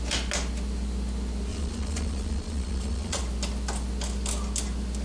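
Irregular light clicks and taps of small metal and plastic parts being handled as bolts and covers are fitted on a snowmobile engine. There are two sharper clicks near the start and a run of lighter ones about three to five seconds in, over a steady low hum.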